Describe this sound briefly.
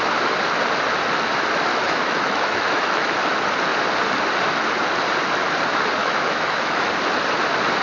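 Mountain river water flowing in a steady, unbroken rush with no pauses or single splashes.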